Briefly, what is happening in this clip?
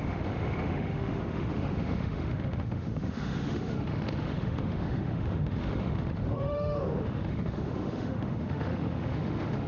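Zip line ride at speed: a steady loud rush of wind on the microphone over the rumble of the trolley running along the steel cable. Several short rising-and-falling whoops from the rider break through it.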